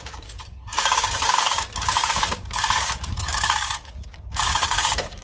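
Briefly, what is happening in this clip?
Manual chain hoist being worked with repeated pulls on its hand chain.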